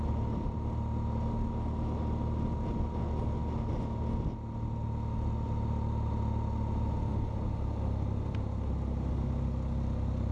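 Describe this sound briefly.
BMW R1200 GS Adventure's flat-twin boxer engine running steadily while the motorcycle cruises along an open road, heard from the bike along with the rush of wind.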